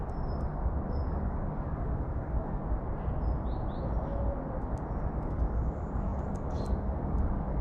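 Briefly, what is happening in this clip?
Garden bird ambience over a steady low background hum.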